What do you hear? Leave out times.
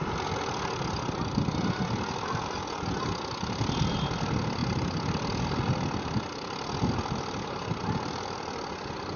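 HMT 3511 tractor's diesel engine running while the tractor is stuck with its rear wheel dug into rubble and dry mud.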